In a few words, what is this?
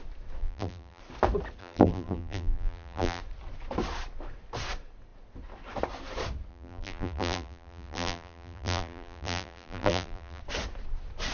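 snow shovel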